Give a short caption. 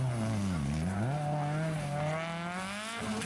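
Mitsubishi Lancer Evolution rally cars driven hard on tarmac.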